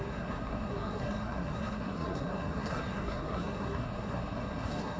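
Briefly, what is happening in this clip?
Irisbus Citelis 12 city bus idling at a standstill with a steady low hum.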